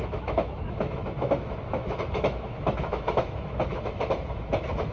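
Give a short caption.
Indian Railways ICF passenger coach running at speed: a steady rumble of wheels on rail with a rapid, irregular clatter of knocks from the wheels and bogies.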